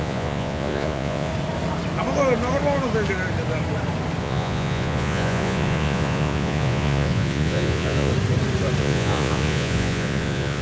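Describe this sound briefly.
Steady low rumble of road traffic and vehicle engines, with indistinct voices talking over it.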